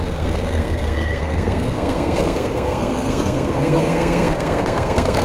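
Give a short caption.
Steady city-street din of road traffic and trains running on the elevated railway line.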